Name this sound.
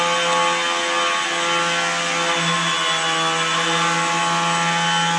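drone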